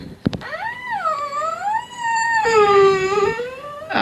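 A young girl crying in one long, high, wavering wail that drops to a lower pitch a little past halfway. A short click comes just before it starts.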